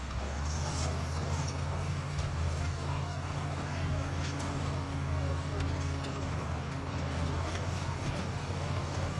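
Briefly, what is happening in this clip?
Caterpillar D7G crawler bulldozer's diesel engine running hard while the blade pushes rock and earth.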